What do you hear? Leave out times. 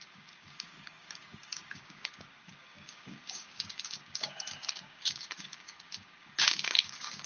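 Foil trading-card packs (2013 Topps Strata football) being handled and torn open by hand, with sharp crackles and tearing of the wrappers in irregular bursts.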